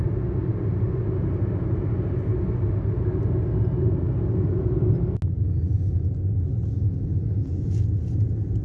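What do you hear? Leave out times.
Steady low rumble of a car driving at highway speed, heard from inside the cabin.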